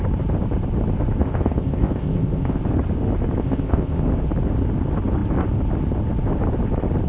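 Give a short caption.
Steady rain with wind buffeting the microphone: a dense, even noise heaviest in the low range, with faint scattered ticks of drops.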